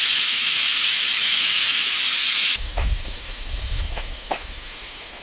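Water spraying from a garden hose nozzle: a steady hiss. About three seconds in it changes abruptly to a brighter hiss with a low rumble underneath, then fades out near the end.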